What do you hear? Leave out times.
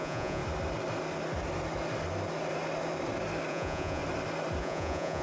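Electric heat gun running steadily.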